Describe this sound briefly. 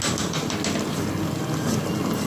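A wire whisk scraping and tapping against a metal pot while chocolate cake batter is poured out of it.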